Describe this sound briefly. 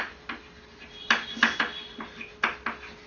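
Chalk tapping and scraping on a blackboard as words are written: a quick run of sharp, irregular clicks.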